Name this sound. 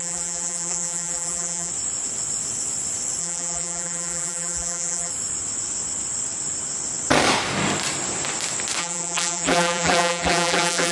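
firework cake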